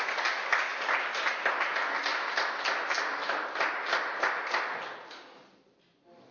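A small group of people clapping in applause, a dense patter of hand claps that dies away about four and a half seconds in.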